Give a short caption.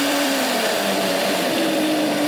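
Countertop blender running at speed, blending bananas, milk and drinking chocolate into a shake. A steady motor whine over a loud whirring churn.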